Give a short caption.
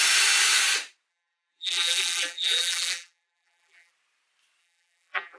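Electric drill with an 8 mm bit boring into teak laminated wood, drilling holes for wooden dowels: a few short trigger bursts.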